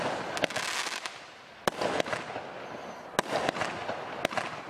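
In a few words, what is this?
fireworks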